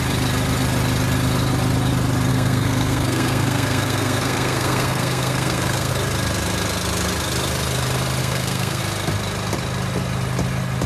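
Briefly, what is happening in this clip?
An engine idling steadily, with scattered light clicks and knocks over it.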